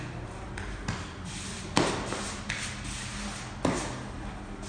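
Grout float scraping and wiping grout across the joints of floor tiles: a soft, irregular rubbing with two sharper scrapes, about two seconds and about four seconds in.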